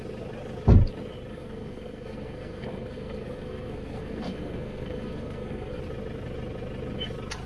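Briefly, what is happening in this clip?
Toyota pickup truck's engine idling steadily, heard from inside the cab.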